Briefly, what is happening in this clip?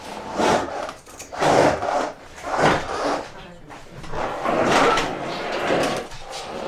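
Indistinct voices in short bursts with pauses between, while a Can-Am Maverick X3 side-by-side is pushed by hand.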